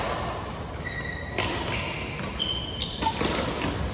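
Badminton rally: sharp cracks of rackets striking the shuttlecock, a second and a half or so apart, each followed by a short echo in a large hall. Brief high squeaks of shoes on the court floor come between the hits.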